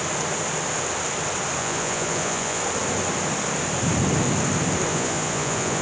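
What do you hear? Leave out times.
Heavy rain pouring down steadily.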